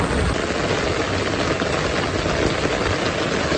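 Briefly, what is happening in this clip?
Steady rain falling.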